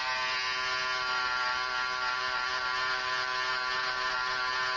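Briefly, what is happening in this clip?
Electric hair clippers running with a steady high buzz while cutting lines into short hair.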